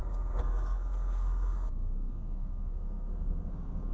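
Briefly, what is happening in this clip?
Dashcam recording of a car collision: steady road rumble.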